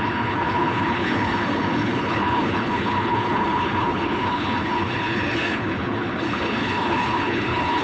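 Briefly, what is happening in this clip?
Freight train of tank cars and covered hoppers rolling steadily past, its wheels running on the rails.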